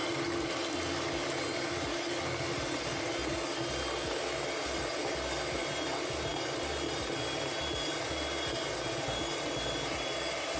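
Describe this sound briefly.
Electric hand mixer running steadily at high speed, its beaters whipping egg whites and sugar into meringue in a stainless steel bowl.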